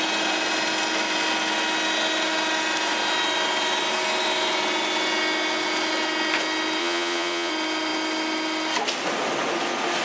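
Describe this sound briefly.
Plywood hot press machinery running steadily.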